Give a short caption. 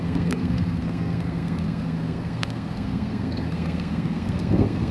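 A diesel High Speed Train approaching: the drone of its Class 43 power car engine holds a steady pitch and grows steadily louder.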